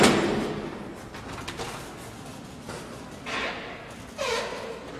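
A door bangs shut with a short ring-out, followed by two softer scraping sounds about three and a half and four and a half seconds in.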